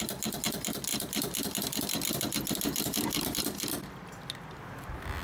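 Fuel cap ratchet on a truck's filler neck clicking as the cap is turned: a fast, even run of about seven clicks a second that stops about three and a half seconds in.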